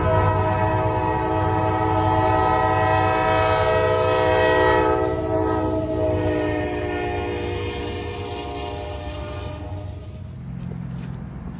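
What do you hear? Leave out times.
Diesel freight locomotive's air horn blowing in long blasts over the low rumble of the engine.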